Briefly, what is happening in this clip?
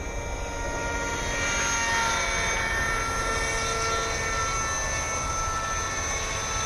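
450-size electric RC helicopter with an EC-135 scale body flying: a steady whine from the motor and rotor, with several tones that drift up and down in pitch as it manoeuvres.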